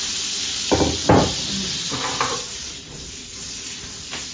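Butter and olive oil sizzling in a nonstick frying pan, with two knocks about a second in as the pan is set down on a gas burner's grate. A few lighter knocks follow, and the sizzle dies down after about three seconds.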